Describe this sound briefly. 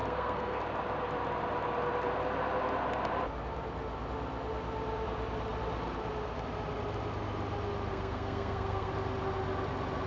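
Vehicle engines running.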